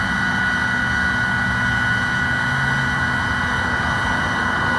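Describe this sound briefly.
Bee vacuum running steadily, sucking bees up through its hose: a constant high motor whine over a low hum.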